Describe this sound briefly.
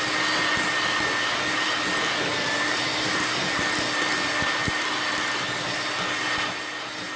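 A few sharp clicks and knocks.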